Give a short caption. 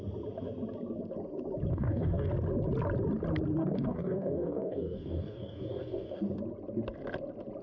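Scuba diver breathing on a regulator underwater.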